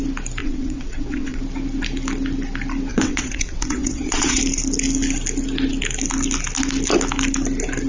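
A rabbit chewing and biting into a banana right at the microphone: a run of small, quick clicks that starts about two seconds in and gets busier after about four seconds.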